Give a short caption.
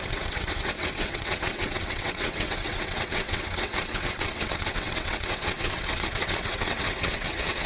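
Friden SRQ square-root calculator running through an automatic square-root calculation: its electric motor and geared mechanism make a fast, steady clatter.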